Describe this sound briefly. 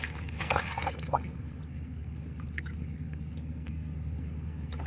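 Hands and fish splashing and sloshing in shallow muddy water as fish are grabbed by hand. The splashes are short and irregular, a dozen or so, over a steady low hum.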